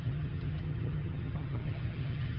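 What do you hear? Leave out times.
Outdoor city ambience.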